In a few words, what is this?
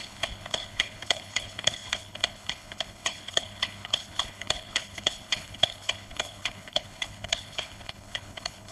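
ticking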